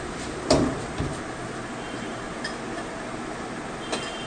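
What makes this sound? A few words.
dishes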